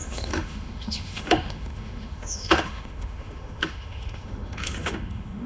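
Small, scattered splashes and drips of water, a second or so apart, from a monk parakeet bathing in a shallow tub. A short, high bird chirp sounds about halfway through.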